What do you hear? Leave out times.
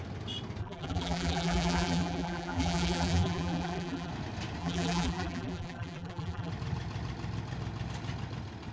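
Mahindra 365 DI tractor's diesel engine running, mostly at idle.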